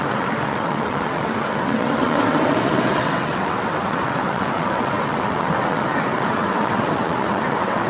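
Heavy vehicle engines running steadily, with a whine that rises and falls about one and a half to three seconds in.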